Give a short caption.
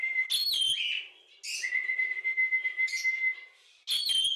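Caged pet parrots whistling and screeching. Quick runs of short rising whistled notes and two long held whistles are broken by several sharp screeches.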